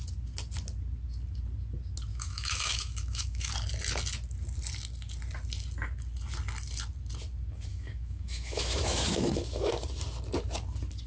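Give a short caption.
Takeaway food packaging being torn and rustled open by hand: short bursts of tearing and crackling with scattered small clicks.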